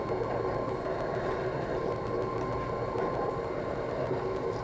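Drill press running steadily, its bit drilling holes through a stack of bolted steel discs; a constant motor hum with the cutting noise.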